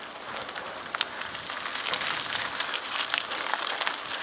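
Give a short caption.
Mountain bike tyres rolling over a gravel forest track: a steady crunching noise full of small clicks and crackles from loose stones.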